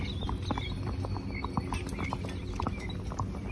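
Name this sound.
horse hooves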